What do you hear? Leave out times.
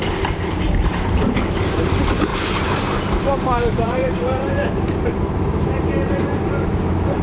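High-reach demolition excavator with a hydraulic crusher pulling down a brick building: its diesel engine runs steadily under the crunching, clattering and knocking of breaking masonry and falling debris.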